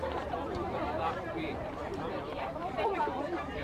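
A close crowd of fans chattering, many voices talking over one another with no single speaker standing out, over a low steady hum.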